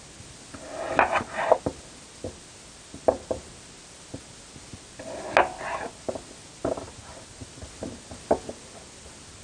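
Kitchen knife slicing raw potatoes on a wooden cutting board: irregular knocks of the blade on the board with small scraping sounds, two much louder knocks about a second in and again about five seconds in.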